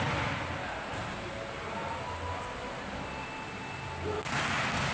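Volleyball struck hard twice, about four and a half seconds apart: each a sharp smack that rings on in the echo of a large hall.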